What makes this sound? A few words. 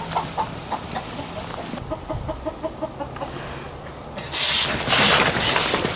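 chicken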